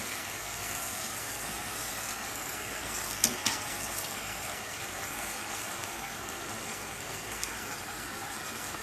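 Zalabya dough balls deep-frying in a pan of hot oil: a steady sizzle, with a brief tap about three and a half seconds in.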